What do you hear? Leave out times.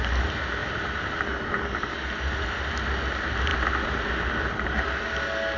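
Snowmobile riding along a trail: a muffled low rumble from the engine and track under a steady rush of wind noise.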